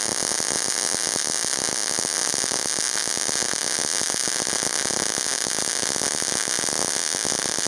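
MIG/MAG welding arc in short-circuit transfer, a steady, dense, irregular crackle. It is a first test bead on 2 mm plate with 0.8 mm wire at 18 V and 4.5 m/min wire feed. These settings lay a narrow, fairly thick bead, a sign that the voltage is too low.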